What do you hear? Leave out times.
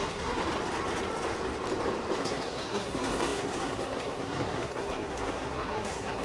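Steam train of the Bonhomie and Hattiesburg Southern Railway rolling steadily past, its cars clicking over the rail joints. Played back from a vinyl record.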